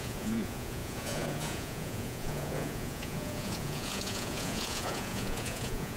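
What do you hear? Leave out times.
Paper nugget bags and tray wrappers crinkling and rustling in short, scattered bursts as they are handled, over a faint low hum.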